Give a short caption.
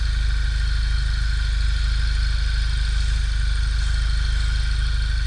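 A small motorised appliance running steadily with a low hum and a whine.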